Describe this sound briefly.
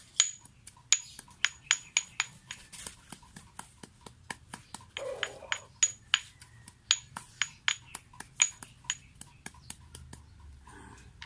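Stone mortar and pestle pounding papaya leaves: quick, regular taps of the pestle against the mortar, each with a light ring.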